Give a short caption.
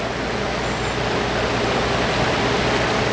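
A shallow, rocky creek rushing steadily over stones, with a steady low hum underneath.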